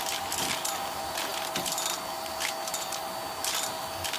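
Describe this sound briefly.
Hart vacuum running with a steady motor whine as it sucks plastic caps, coins and confetti off carpet, with irregular sharp clatters and crunches as the items rattle up the tube.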